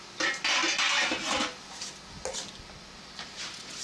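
Metal clattering of canning gear against an enamel canning pot: a loud spell of clanking starting about half a second in and lasting about a second, then a few lighter clicks as a jar is handled with a jar lifter.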